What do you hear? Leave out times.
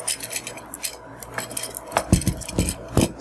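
Hands handling a microphone's plastic holder and tripod stand: clicks, taps and rattles of hard plastic and metal parts.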